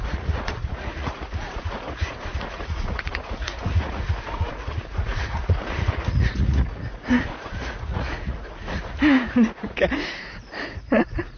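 A horse's hoofbeats at speed on grass, heard from the saddle, with a low rumble under them as it approaches and goes over a small log fence.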